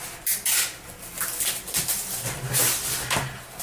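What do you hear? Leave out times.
A cardboard hockey card box and its wrapped card packs being handled and opened.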